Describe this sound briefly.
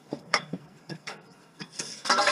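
Long aluminum pipes scraping and clanking as they are shoved into a van's cargo area against a scrap stove body. The rubbing and knocking come in about five separate bursts, a few with a short ringing note.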